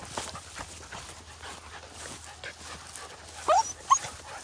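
Beagle puppies scuffling in grass, with steady rustling and light knocks. About three and a half seconds in come two short, high puppy cries, the first rising in pitch.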